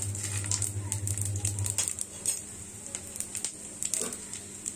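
Panch phoron seeds dropping into hot oil and sizzling, with many small sharp pops and crackles as the seeds splutter. A low hum stops about two seconds in.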